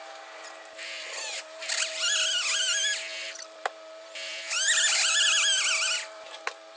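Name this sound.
motor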